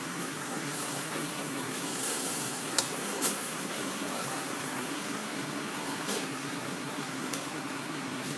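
Steady fan-like hum and hiss running throughout, with a few light metal clicks of tongs against a sauté pan as chicken pieces are turned, the clearest two about three seconds in.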